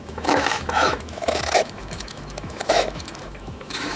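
Kitchen knife and hands working an onion on a cutting board: a sharp knock about half a second in and another about three seconds in, with scraping and rustling between as the onion is peeled and coarsely cut.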